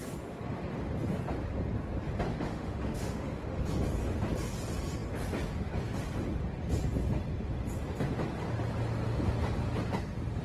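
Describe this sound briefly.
Sagano trolley sightseeing train running along the track, heard from on board: a steady rumble from the carriages, with irregular clacks of the wheels over the rail.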